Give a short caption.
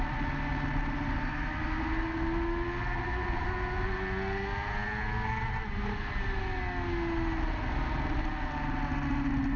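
Sport motorcycle engine heard onboard at track speed, its pitch climbing and dropping as it accelerates, changes gear and slows for corners, over steady wind rush.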